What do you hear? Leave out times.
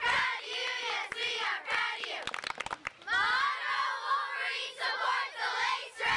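A group of young girl cheerleaders shouting a cheer together, clapping in rhythm between the words.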